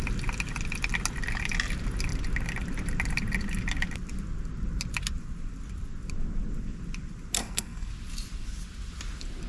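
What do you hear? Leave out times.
Espresso trickling and dripping from a Flair NEO manual lever press into a small glass shot cup, a fine stream whose pitch creeps upward as the cup fills.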